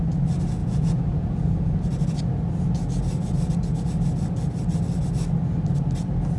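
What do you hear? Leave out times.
Graphite pencil on drawing paper, lightly filling in shading in several short runs of strokes with brief pauses between, over a steady low hum.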